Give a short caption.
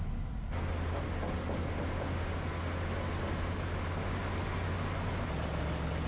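Grain truck's engine running under way on gravel and dirt roads, its sound changing abruptly several times.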